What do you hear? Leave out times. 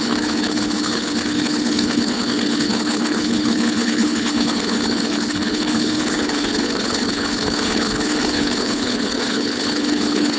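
FPV quadcopter's brushless electric motors and propellers running at a steady speed, heard up close from on the frame: a loud, even buzz with a high whine on top.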